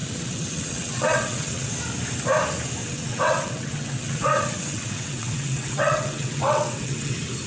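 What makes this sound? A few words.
dog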